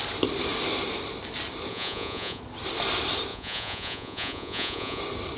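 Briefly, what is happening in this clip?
Merkur Futur double-edge safety razor on its highest setting, fitted with a new Lord Platinum blade, cutting lathered stubble.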